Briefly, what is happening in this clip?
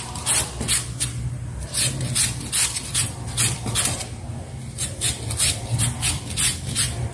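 A peeled carrot being shredded on a handheld julienne grater.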